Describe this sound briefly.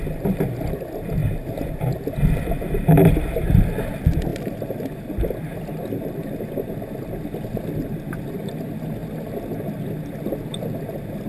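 Muffled rush and gurgle of stream water heard through a camera's underwater housing, with several sharp knocks.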